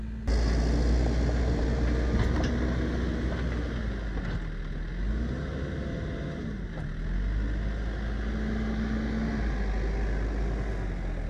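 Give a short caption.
Diesel engine of a New Holland B95 backhoe loader working under changing throttle while it levels dirt with its front bucket.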